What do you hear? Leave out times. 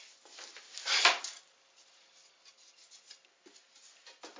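Laminate parquet boards being laid and slid into place on a steel shelf frame: scattered rubs and light clicks of board on board and on metal, with a few sharp, louder knocks as boards are set down.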